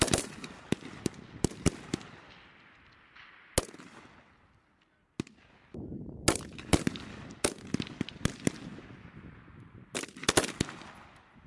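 Rifle fire from M4 carbines on an outdoor firing line: many single shots from several shooters, irregular and often overlapping, each with a short echoing tail. There is a brief silent break about four and a half seconds in, then the firing resumes.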